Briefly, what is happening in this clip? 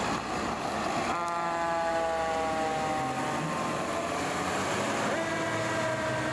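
Fire engine's diesel running as it pulls out, with five short pitched tones that dip at their onset.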